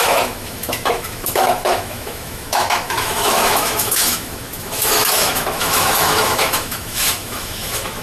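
Disposable aluminium roasting pan with a wire rack being slid back into an electric oven, with oven-rack and pan clanks and rattles. The loudest clank comes about five seconds in.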